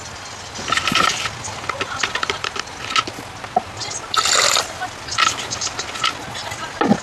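Metal paint can and a paint-spattered sprayer cup being handled: a string of sharp clicks and knocks, with a short scraping rustle about halfway through and the loudest knocks near the end.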